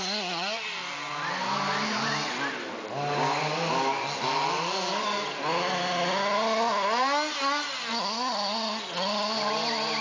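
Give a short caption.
Several radio-controlled off-road buggies' small nitro engines racing, revving up and down in quick, overlapping rises and falls as they run laps.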